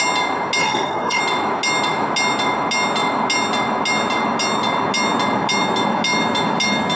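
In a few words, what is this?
level crossing bell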